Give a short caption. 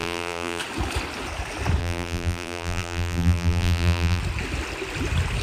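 Seawater washing and trickling among rocks in a tide pool.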